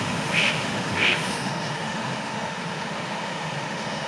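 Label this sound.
animal calls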